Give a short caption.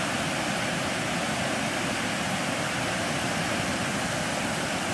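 Water pouring over a low river weir: a steady, full rushing.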